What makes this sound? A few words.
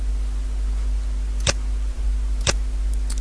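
computer mouse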